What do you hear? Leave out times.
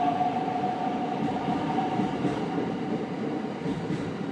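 JR West 521 series electric multiple unit passing, its traction motors giving a steady whine that creeps slightly up in pitch over a running rumble.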